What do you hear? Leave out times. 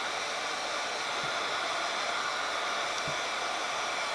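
Handheld heat gun blowing hot air steadily: an even rush of air with a faint steady motor whine, as it shrinks plastic shrink wrap tight around a sublimation mug.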